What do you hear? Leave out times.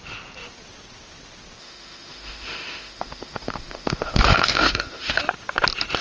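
A dog sniffing and nosing close at the camera microphone.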